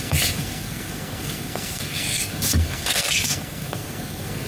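Handling noises as a cotton half-width obi is picked up and handled: a sharp knock just after the start, then cloth rustling with a soft thump around the middle.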